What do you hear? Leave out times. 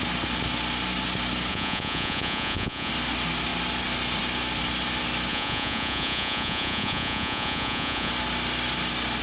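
Portable generator running steadily at an even pitch, charging batteries.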